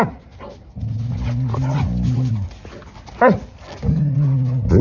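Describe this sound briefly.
Dogs at rough play, an Alaskan malamute and a puppy.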